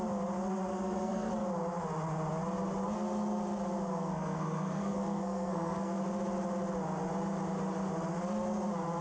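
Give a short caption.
FPV freestyle quadcopter's brushless motors and propellers buzzing in flight, the pitch dipping and rising again and again with throttle changes.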